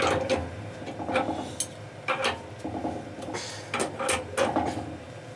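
Sharp metallic clicks and knocks, about eight of them at irregular intervals, from a pipe wrench working an old boiler pressure relief valve loose on its threaded fitting.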